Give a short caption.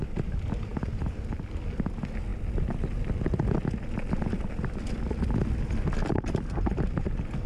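Wind on a GoPro Hero 5 Session's microphone mixed with the rumble of a Polygon Siskiu D5 mountain bike's tyres rolling fast over a dirt trail. The noise is loud and steady throughout.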